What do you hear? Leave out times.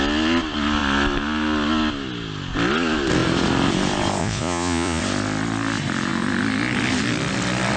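BHR 300 R dirt bike engine revving up and dropping back again and again as the bike is ridden hard round a motocross track, its pitch climbing in repeated sweeps, with short knocks in between.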